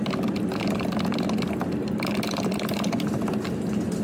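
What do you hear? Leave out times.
Light clicking and clinking.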